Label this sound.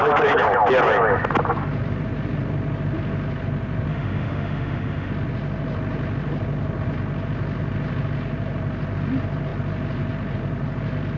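ambient hum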